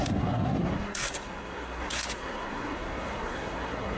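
SLR camera shutter firing in short mechanical clicks, once about a second in and again about two seconds in, over faint steady background noise.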